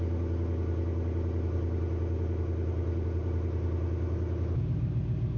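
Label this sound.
car engine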